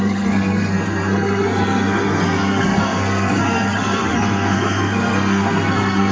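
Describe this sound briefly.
Motorboat engine running steadily under way, its low hum under a steady rushing noise.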